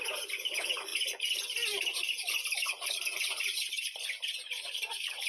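A Eurasian spoonbill colony calling: many birds giving rapid short calls over one another in a dense, continuous chatter.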